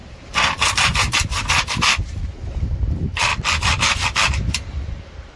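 Hand saw cutting through a bamboo pole in quick back-and-forth rasping strokes, two runs of strokes with a short pause between them, stopping about four and a half seconds in.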